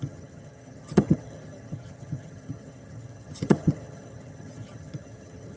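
Computer mouse clicks: three quick clusters of sharp clicks, about half a second in, near the middle and near the end, over a faint steady hum.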